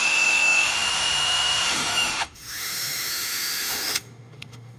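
Cordless drill with a 1/8-inch metal bit pre-drilling screw holes in an aluminum railing post and bracket. It makes one run of about three seconds, its whine rising and then holding steady, then a shorter run of about a second and a half after a brief pause.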